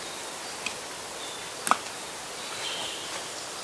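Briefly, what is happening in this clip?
A campfire being tended, with a few sharp snaps and knocks of wood.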